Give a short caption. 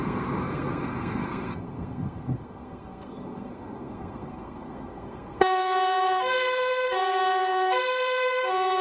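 Fire truck engine fading as it pulls away.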